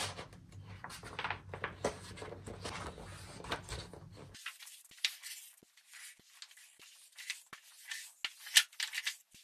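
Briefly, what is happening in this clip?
Pages of a glossy paper sticker book being turned and handled: quiet, irregular paper rustles, crinkles and small clicks.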